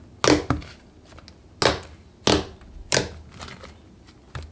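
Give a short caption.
Thick, glossy slime with foam beads being kneaded and pressed by hand, giving sharp pops and crackles as air pockets squeeze out.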